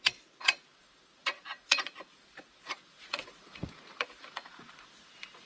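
About a dozen sharp, irregularly spaced metal clicks and clacks from a chainsaw mill's frame and crank winch being handled and adjusted on a log.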